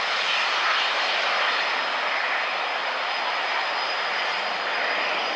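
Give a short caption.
Small twin-engine business jet's turbofans at take-off power: a high, steady whine over a loud, even roar as the jet accelerates down the runway, lifts off and climbs away.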